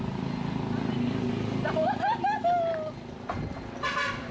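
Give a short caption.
High voices exclaiming over a motor vehicle running past on the street.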